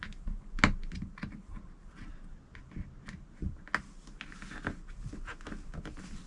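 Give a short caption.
Fingers pressing and working flexible caravan window trim into the frame's channel, giving scattered small clicks and knocks.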